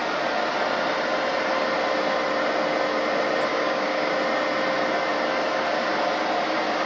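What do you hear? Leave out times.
Steady mechanical drone of a Conrail SD60M diesel locomotive's running machinery, heard from inside the locomotive's nose compartment, with a faint steady hum under the even rush.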